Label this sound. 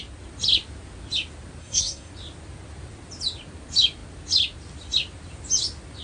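sparrow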